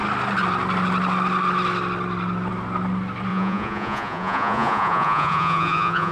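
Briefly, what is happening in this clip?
A rear-wheel-drive sedan doing donuts: the engine is held at high revs while the rear tyres spin and squeal on the asphalt.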